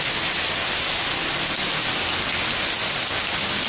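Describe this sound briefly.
Heavy rain falling steadily on soil, grass and wet paving, with water pouring off a roof edge. A dense, even hiss with no thunder.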